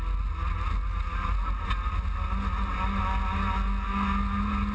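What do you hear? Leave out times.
Dacia Logan race car's engine heard from inside the cabin, pulling hard with the revs climbing and dropping several times as it shifts through the gears, over a heavy, constant low rumble.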